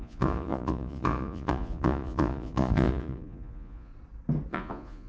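Soft-faced mallet striking the crankcase of a 418 cc air-cooled diesel (Yanmar L100 clone), tapping the crankshaft out: a quick run of sharp knocks, about three a second, for roughly three seconds until the crankshaft comes free. Two lighter knocks follow near the end.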